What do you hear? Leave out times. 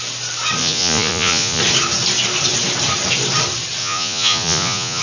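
Flour-breaded chicken fillets frying in shallow oil in a wok: a steady sizzle with many small crackles and pops.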